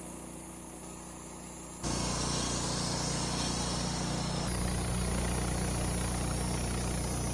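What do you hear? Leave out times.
Wood-Mizer LT15 band sawmill running, its band blade sawing through an incense cedar log.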